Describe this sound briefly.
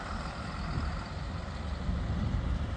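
Diesel engines of two John Deere tractors and a semi truck working hard together as they try to pull the mired trailer out of deep mud, a heavy steady rumble.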